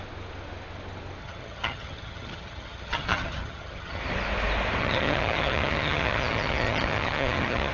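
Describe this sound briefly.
A vehicle engine running steadily with a low rumble, a couple of sharp clicks.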